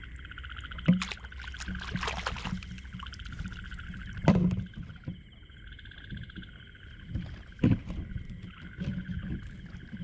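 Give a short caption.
A steady chorus of calling frogs at night, with irregular close knocks and thumps throughout.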